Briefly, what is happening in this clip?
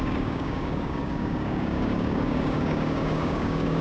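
Go-kart engine heard onboard at speed.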